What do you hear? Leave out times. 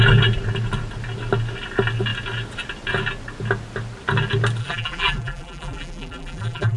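Crimson rosellas feeding on a seed tray close to the microphone: irregular clicks, scrapes and scratches of beaks working seed and of feet and husks on the tray's surface, with several louder knocks.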